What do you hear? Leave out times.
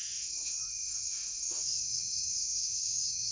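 Insects chirping in a continuous high-pitched chorus.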